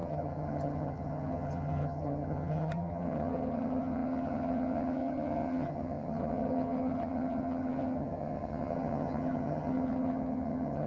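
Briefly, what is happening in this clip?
Lotus Exige 360 Cup's supercharged 3.5-litre V6 heard from inside the cabin at rally-stage pace, its pitch climbing under throttle and dropping sharply several times as the driver lifts or shifts.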